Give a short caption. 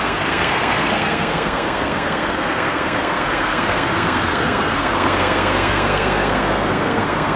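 Road traffic: cars and a van driving across a level crossing one after another, a steady sound of engines and tyres that swells as each vehicle passes.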